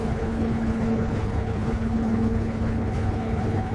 lipari harbour - ferry arrives
NAVE car ferry boat arrives in harbour of lipari
Lipari ME, Italy, 19 October 2009, 11:30